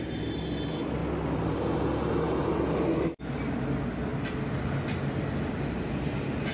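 Road traffic: the engines and tyres of passing vehicles, including a lorry and motorcycles, make a steady rumble. The rumble drops out for a moment about halfway, then resumes with a few short clicks near the end.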